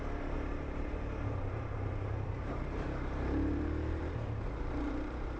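Yamaha XTZ 250 Lander motorcycle's single-cylinder engine running while riding on a dirt road, its note changing with the throttle about one and a half seconds in and rising again about three and a half seconds in, over a steady rush of road noise.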